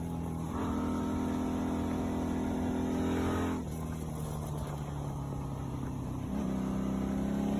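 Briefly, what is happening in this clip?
Honda Magna VF750C's V4 engine pulling the bike along, its pitch rising under throttle and falling off again several times in a row.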